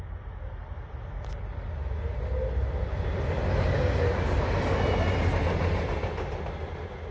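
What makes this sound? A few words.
locomotive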